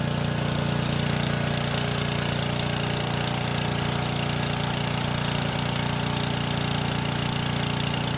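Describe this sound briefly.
Briggs & Stratton engine on a pressure washer starting at once and running steadily under load, with a loud hiss from the water spray. It holds its speed without surging now that the carburetor's float needle and seat have been replaced.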